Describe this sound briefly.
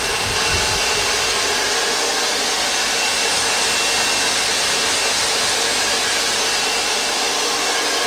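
Hand-held hair dryer blowing steadily at a constant level.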